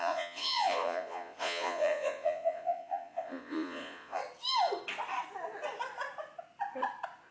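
A woman laughing and making playful high-pitched sounds at a baby in bursts of laughter, with high squeals that slide downward about half a second in and again about four and a half seconds in.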